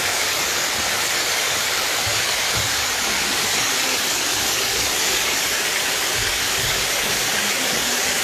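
Water cascading down a stone feature wall into a swimming pool: a steady rushing hiss of falling water, with a couple of faint low bumps partway through.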